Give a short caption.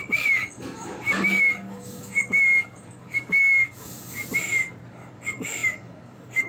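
Labrador retriever whining: about ten short, high-pitched whines in a row, some bending slightly in pitch, the dog asking to be taken out.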